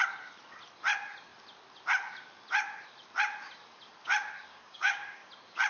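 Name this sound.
dog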